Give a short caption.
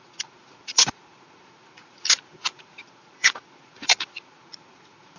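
Scattered small clicks and taps from hands handling thin wooden sticks and a hose on terracotta-pot ollas.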